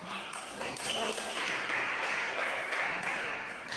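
Table tennis rally: the celluloid-type plastic ball clicking sharply off bats and table at an irregular pace. A loud, broad rushing noise runs from about one and a half seconds in until near the end.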